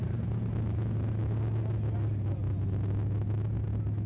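A vehicle's motor running steadily, a loud even drone with no change in pace.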